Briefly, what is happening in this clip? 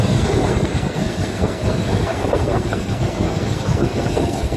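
Blackpool boat tram running along the track: a steady rumble of wheels and running gear with occasional clacks and rattles, with wind rushing over the open tram.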